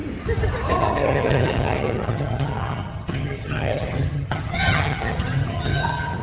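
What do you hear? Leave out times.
A basketball bouncing and dribbling on a hardwood gym floor, sharp repeated thuds that echo in a large hall.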